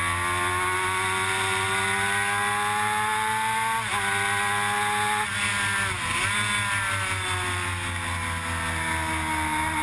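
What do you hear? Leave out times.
Sport motorcycle engine running hard on a racetrack.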